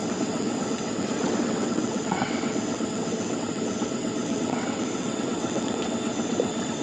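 Boat motor running steadily at a low idle, an even rumble with no change in speed.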